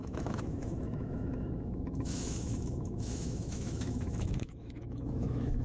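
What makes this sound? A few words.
cardboard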